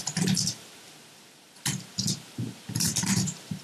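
Typing on a computer keyboard: a quick run of key clicks, a pause of about a second, then another run of keystrokes.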